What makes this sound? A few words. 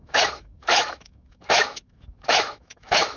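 miter saw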